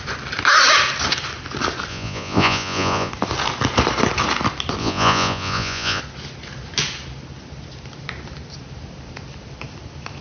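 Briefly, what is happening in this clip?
A pencil case zipper pulled open.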